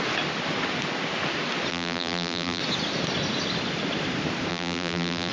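Steady rush of a flowing creek, with a small bird giving two quick series of rapid high chirps about one and a half and four and a half seconds in, and a couple of sharp crackles from the burning wood campfire.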